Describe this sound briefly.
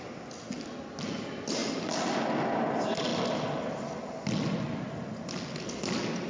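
Racquetball rally: a quick series of sharp smacks of the hollow rubber ball off racquet, walls and floor, about a dozen in all, each ringing with the echo of the enclosed court.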